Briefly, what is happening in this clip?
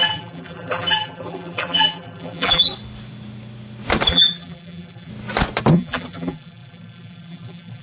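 A closet door being worked.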